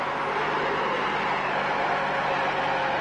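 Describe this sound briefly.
Compact farm tractor's diesel engine running steadily under load, hauling a loaded trailer up a steep slope; a constant-pitch engine drone with no change in revs.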